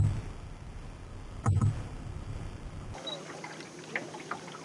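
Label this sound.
boat knock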